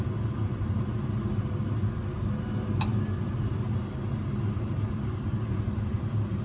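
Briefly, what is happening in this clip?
A steady low mechanical hum.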